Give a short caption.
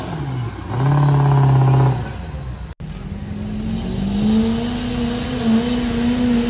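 Diesel pickup truck engines under full load pulling a weight sled.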